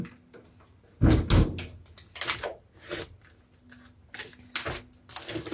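Household handling noises: a couple of sharp thuds about a second in as the fridge door is shut and a yogurt tub is set on the counter. These are followed by intermittent rustles and clicks as the tub's plastic lid is worked open.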